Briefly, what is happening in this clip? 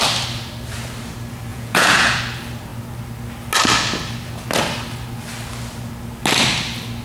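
A series of about ten sharp softball impacts, each echoing in a large indoor hall.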